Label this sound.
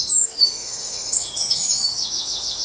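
songbird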